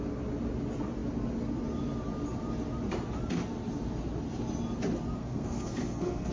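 Steady machine hum of kitchen equipment, with a few sharp knocks as a block of raw tuna loin is turned and set down on a plastic cutting board. The loudest knock comes just before the middle, another follows about a second and a half later.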